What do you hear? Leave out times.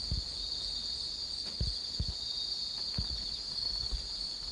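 Steady high trill of crickets in the background, with a few soft low thumps of a kitten's paws on tatami mats.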